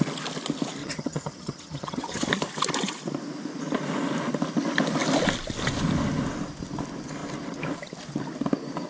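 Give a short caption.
Water splashing, with irregular knocks and clicks, as a small hooked fish is reeled in and scooped into a landing net.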